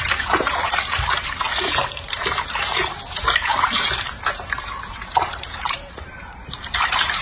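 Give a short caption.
Soapy water sloshing and splashing in a washbasin as hands scrub and rinse a baby monkey, in irregular small splashes.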